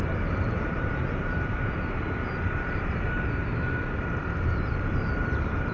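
Boeing E-3A Sentry's four TF33 turbofan jet engines running at high power as the aircraft climbs away. It is a steady, loud rumble with a thin, steady whine on top.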